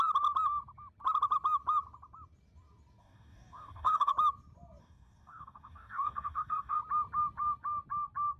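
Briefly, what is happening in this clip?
Zebra dove (local perkutut) singing.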